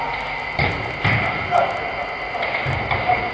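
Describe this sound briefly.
Players' indistinct calls and shouts over an indoor small-sided football match, with dull thuds of the ball being kicked.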